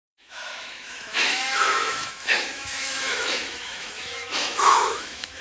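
Snowmobile engines revving with a high, buzzing whine that rises and falls, starting after about half a second of silence and peaking about one and a half and four and a half seconds in.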